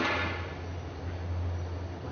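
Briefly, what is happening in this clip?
A few sharp clinks and knocks of metal and PVC water-pipe fittings being handled.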